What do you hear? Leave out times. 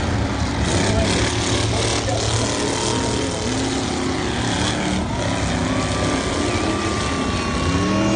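Loud engines of derby cars running on a dirt track, their revs rising and falling, over a steady noisy bed.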